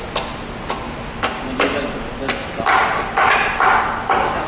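A run of sharp clicking knocks, about two a second, getting louder about three seconds in.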